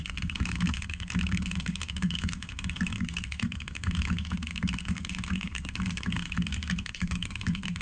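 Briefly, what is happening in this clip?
Mechanical keyboard with TTC Flame Red linear switches being typed on steadily, a continuous patter of keystrokes with a few brief pauses. The switches have a smooth, neutral sound, neither particularly loud nor silent.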